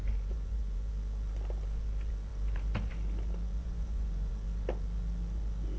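A few faint, sharp computer mouse and keyboard clicks, the clearest about two and a half and four and a half seconds in, over a low steady hum.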